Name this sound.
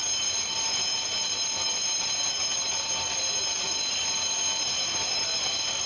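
departure bell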